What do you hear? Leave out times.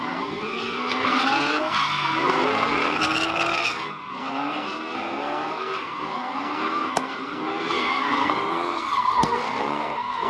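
A car spinning donuts: its engine revs up and falls back over and over while the tires squeal without a break.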